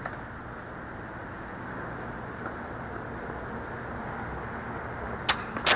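Steady low outdoor background rumble, with two sharp clicks about half a second apart near the end.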